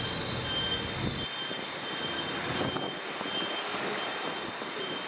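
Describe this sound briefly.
New Taipei Circular Line metro train pulling out and running along a curved elevated track: a steady rumble of wheels on rail with a steady high-pitched wheel squeal from the curve.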